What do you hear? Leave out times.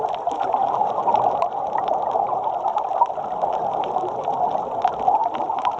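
A snorkeler breathing in and out through the snorkel, picked up muffled through the waterproof camera housing mounted on it, with gurgling water and a few small clicks.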